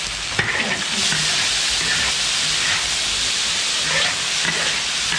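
Chopped cabbage and pork stir-frying in a large wok: a steady sizzle that grows louder about half a second in, with a metal spatula scraping and tossing the food against the pan again and again.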